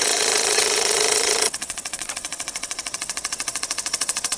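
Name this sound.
steam engine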